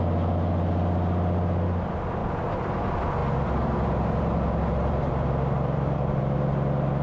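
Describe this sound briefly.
Semi-truck diesel engine running steadily, heard close up at its twin chrome vertical exhaust stacks.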